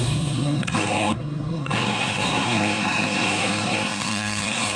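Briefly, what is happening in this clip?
Miller TIG welder buzzing steadily as the arc runs, a mains-pitched hum through several short welding takes cut together, with a few light clicks from the work.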